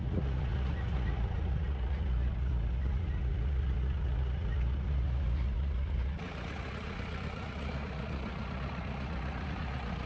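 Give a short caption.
Vehicle engine running with a heavy low rumble.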